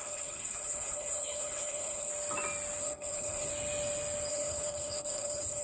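Steady high-pitched chorus of rainforest insects, over a held low tone. A couple of short ringing notes sound about two seconds in and again near the end.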